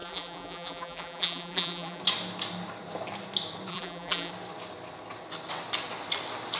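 Close-up eating sounds: chewing and lip smacking heard as irregular short clicks, about two a second.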